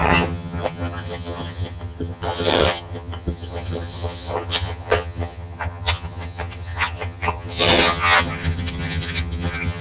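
Close-up chewing with wet mouth clicks and smacks as a man eats curry-coated boiled eggs by hand.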